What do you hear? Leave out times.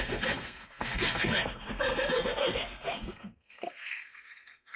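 Hacksaw with a fine-tooth (24 TPI) Truper bi-metal blade sawing with quick back-and-forth strokes, in several spells.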